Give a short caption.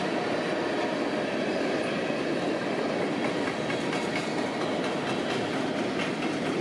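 A freight train of boxcars, covered hoppers and flatcars rolling past, with the steady noise of its steel wheels running on the rails.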